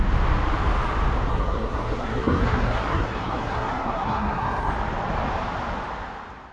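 Outdoor city ambience: a steady rumble of road traffic and general street noise. It slowly fades out near the end.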